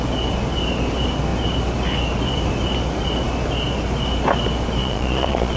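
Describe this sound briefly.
Night insects chorusing, mainly crickets.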